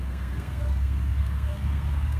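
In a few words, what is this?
background noise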